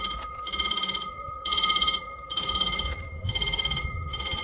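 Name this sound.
level crossing bell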